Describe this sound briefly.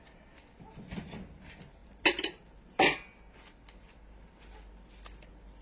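Sharp clinks and knocks of things being handled close by, a handful in all.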